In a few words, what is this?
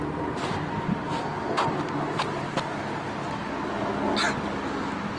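bird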